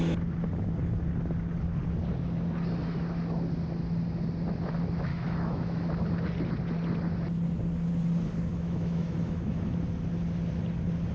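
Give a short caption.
Yamaha WaveRunner jet ski engine running steadily under way, a constant drone with water rush and wind buffeting the microphone.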